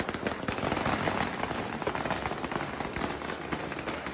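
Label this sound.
firecrackers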